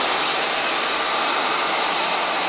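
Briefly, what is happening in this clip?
Airliner jet engines running on the apron at taxi power.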